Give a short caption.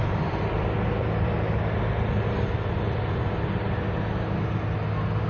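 Large engines running steadily with a low, even drone, the kind of machinery noise heard across a fairground.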